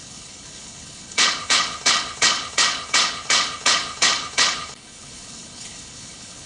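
Kyudo bow's release, the sharp snap of its old string breaking, repeated about ten times in an even stutter, roughly three a second, each snap ringing briefly. A waterfall rushes steadily underneath.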